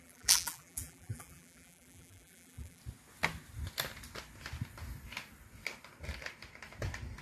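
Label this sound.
knife chopping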